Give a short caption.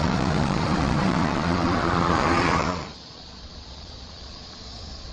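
A motor vehicle passing close on the street, with steady tyre and engine noise that grows stronger.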